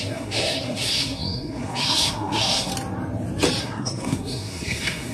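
Brown-chested jungle flycatcher (SRDC) calling: short high whistled notes and chirps with slower, lower drawn-out whistles. The title takes it for a female in breeding condition calling for a male.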